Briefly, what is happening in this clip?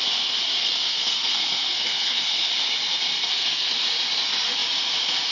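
Band sawmill running steadily with no cut being made, a constant even hiss.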